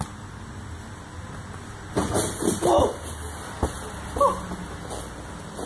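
A basketball trick-shot dunk: a few sharp knocks of the ball against the hoop and ground, loudest about three seconds in, with short shouts around then and again a second or so later.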